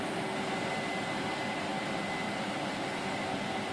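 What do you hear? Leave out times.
Case IH 9240 Axial-Flow combine harvesting corn with its 16-row corn head: the 550 hp engine and threshing machinery run steadily under load, with a steady high whine over the noise.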